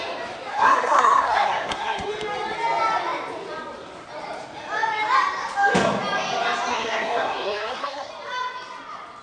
Soundscapes > Indoors
5- Vozerio crianças brincando na escola - Kids playing on school (brazilian portuguese)
Áudio gravado no Colégio Objetivo de Botafogo, na cidade do Rio de Janeiro (Rua Álvaro Ramos, n° 441) no dia 6 de outubro de 2022. Gravação originalmente feita para o documentário "Amaro: O Colégio da Memória", sobre o vizinho Colégio Santo Amaro, que fechou durante a pandemia. Crianças brincando e conversando, relativamente perto do microfone. Vozes de adultos (inspetores) aparecem ocasionalmente e há uma faxineira varrendo o chão. No final, falo que foi gravado no lugar onde as crianças estavam lanchando. Foi utilizado o gravador Zoom H1N. // Audio recorded at the Objetivo School in the Botafogo neighborhood, in Rio de Janeiro, on the october 6th, 2022. Recording originally made for the brazilian documentary feature film "Amaro: The School in Our Memory", which tells the story of the Santo Amaro School, also located in Botafogo, but closed during the pandemic. Children playing and talking, relatively close to the microphone.